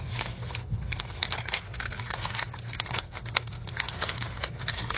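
Brown kraft paper wrapping crinkling and rustling as a package is handled and cut open with scissors, a dense run of small crackles.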